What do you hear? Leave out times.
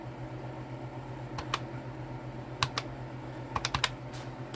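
Key presses on a round-keyed plastic calculator: scattered sharp clicks and quick runs of three or four taps, over a steady low hum.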